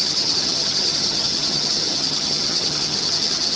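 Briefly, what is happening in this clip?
An insect buzzing.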